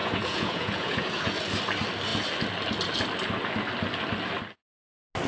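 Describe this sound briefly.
Water and masala boiling hard in a large aluminium pot on a gas stove, a steady bubbling.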